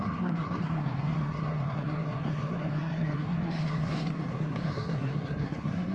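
Outboard motor of a small inflatable tender running steadily with a low hum.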